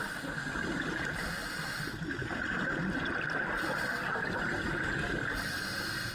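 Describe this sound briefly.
Scuba regulator breathing underwater.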